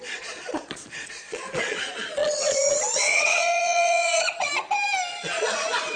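A young boy bursting into tears: a long, high wail from about two and a half to four and a half seconds in, then more crying, with people laughing around him.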